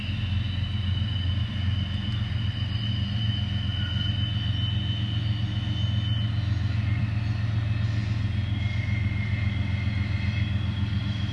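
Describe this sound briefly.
Freight train rumbling past.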